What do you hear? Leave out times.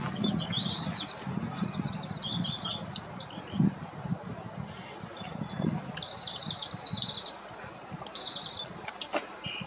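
Small birds chirping and twittering in quick, short high phrases, scattered through a quiet forest background.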